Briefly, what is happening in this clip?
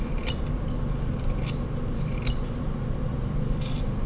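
Carving knife slicing thin shavings from a basswood figure.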